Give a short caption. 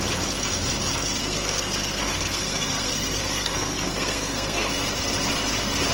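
Old textile machinery in a wool mill running: a steady mechanical clatter of gears and rattling parts.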